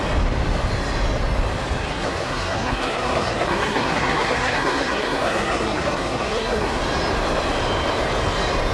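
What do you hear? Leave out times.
Intermodal freight train cars rolling past at speed close by: a loud, steady rush of steel wheels on rail.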